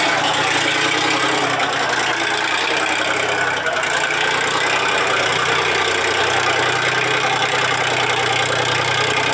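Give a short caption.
Chamberlain Super Ninety tractor's two-stroke GM Detroit Diesel engine running steadily while the tractor drives off at low speed.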